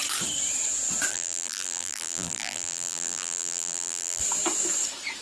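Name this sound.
insect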